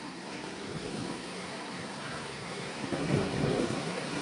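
SA138 diesel multiple unit running in slowly, its diesel engine giving a steady low hum. About three seconds in there is a louder, rougher rush as it draws closer.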